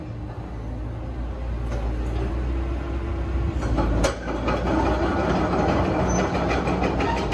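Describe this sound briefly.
Caterpillar 312D hydraulic excavator working: its diesel engine runs under load, with hydraulic flow noise as the boom, arm and bucket move and the machine swings.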